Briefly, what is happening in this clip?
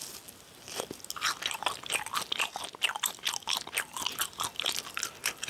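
Close-miked crunching and chewing of crispy deep-fried cheese balls: many quick, irregular crunches in dense clusters, with short pauses between bites.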